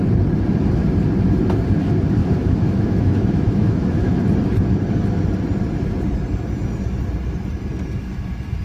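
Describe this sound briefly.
Boeing 737-900ER's CFM56 engines and rolling gear heard from inside the cabin on the landing rollout just after touchdown.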